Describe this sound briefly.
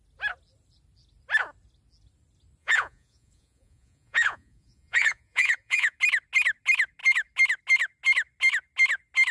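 Grey francolin calling.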